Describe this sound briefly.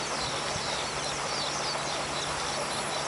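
Many small birds chirping over a steady outdoor hiss.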